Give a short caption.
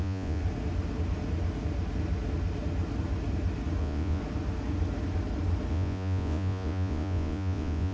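Passenger ferry's engines running, a steady low drone and rumble with no letup.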